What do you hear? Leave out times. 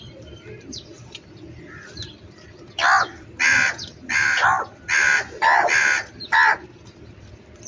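House crows cawing at intervals.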